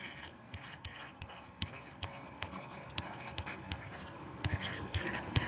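A pen scratching in short, irregular strokes, with light clicks in between.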